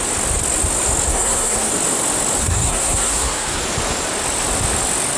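A cricket-like insect trilling continuously at a high pitch, stopping just before the end. Occasional low, dull bumps under it.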